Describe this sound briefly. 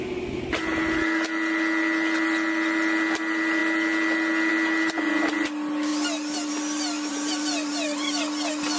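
High-speed electric wood router motor whining steadily.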